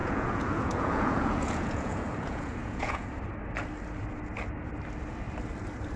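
A car passing on the road, its noise swelling about a second or two in and fading away, over a steady rumble of wind and handling on a phone microphone. A few light clicks come in the second half.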